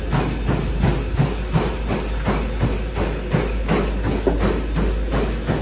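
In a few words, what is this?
treadmill footsteps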